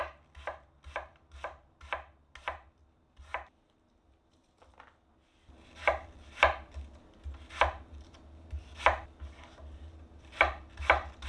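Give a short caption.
Chef's knife cutting apples on a bamboo cutting board: crisp cuts through the fruit and repeated knocks of the blade on the wood.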